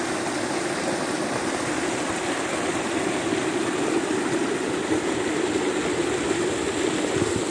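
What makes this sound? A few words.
stream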